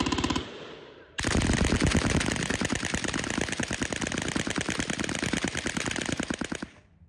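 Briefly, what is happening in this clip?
Machine guns firing tracer rounds in long bursts, one after another, with short breaks between strings.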